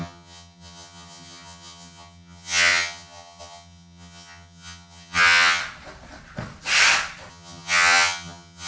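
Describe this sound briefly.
Cardboard product boxes being slid and scraped against one another as they are stacked.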